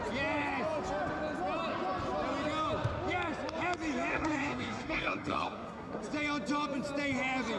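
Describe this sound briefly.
Several people talking and shouting at once, the overlapping voices of coaches and spectators echoing in a sports hall.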